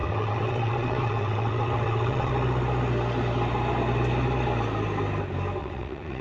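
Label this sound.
backhoe loader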